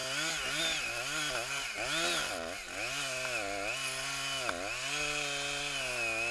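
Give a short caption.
Two-stroke chainsaw cutting into the trunk of a dead red oak, its engine pitch rising and sagging as the chain loads in the wood.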